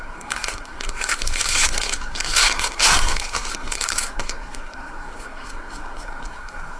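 A foil trading-card pack crinkling as it is torn open by hand, loudest about three seconds in. After that come softer scattered clicks of the cards being thumbed through.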